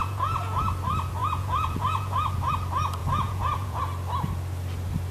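A sea lion barking in a long, even train of short barks, about three a second, that stops about four seconds in. A steady low hum runs underneath.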